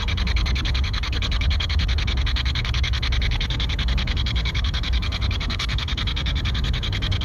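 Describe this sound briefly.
P-SB7 Spirit Box scanning the FM radio band, its speaker giving a steady hiss of static chopped into rapid, even steps as it jumps from station to station.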